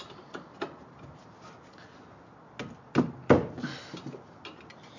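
Metal wrench clicking and knocking against the rear brake caliper while being fitted onto a caliper bolt: scattered light clicks, then a few sharper knocks in the second half.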